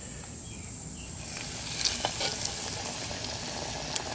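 A breaded piece of catfish goes into a deep fryer's hot oil, and the oil starts sizzling about one and a half seconds in. The sizzle is steady, with scattered crackles.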